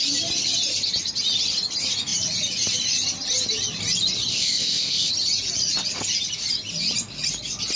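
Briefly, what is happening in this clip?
A roomful of caged lovebirds chattering, with many overlapping shrill chirps and squeaks running on without a break.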